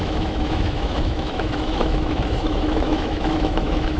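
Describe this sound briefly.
Gravel bike rolling steadily: tyre rumble over the road surface, with a constant hum running through it.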